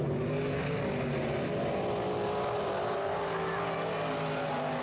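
A pack of USRA B-Mod dirt-track race cars running at racing speed, their V8 engines sounding as several overlapping engine notes that rise and fall slightly as the cars come through the turn.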